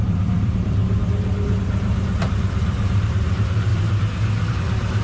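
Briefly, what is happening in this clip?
Hot rod engine running steadily with a deep, low rumble.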